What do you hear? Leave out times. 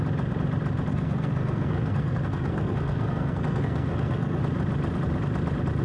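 Motorcycle engine running steadily on the move.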